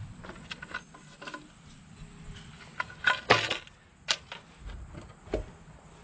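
Scattered clicks and knocks from handling a wooden board and tools, the loudest a short knock about three seconds in.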